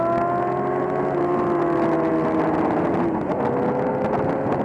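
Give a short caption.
Motorcycle engine running while riding.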